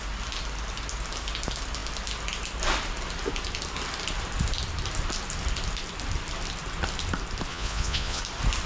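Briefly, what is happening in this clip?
Steady monsoon rain falling, with many individual drops tapping close by and no thunder. A few low thumps stand out.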